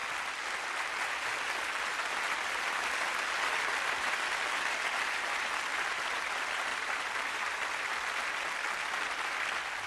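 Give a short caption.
Audience applauding.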